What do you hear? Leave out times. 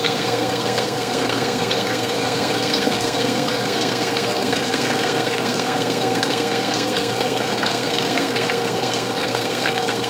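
Heavy rain falling steadily, with scattered close drops ticking and a steady low hum underneath.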